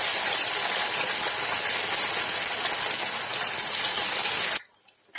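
Hot oil sizzling and crackling steadily as sabudana vadas (sago and potato patties) deep-fry in a pan. The sizzle cuts off suddenly about four and a half seconds in.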